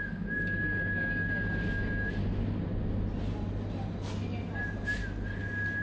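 A steady high whistling tone held on one pitch for about two seconds, stopping, then sounding again for about two seconds near the end, over a low steady hum with a few short clicks.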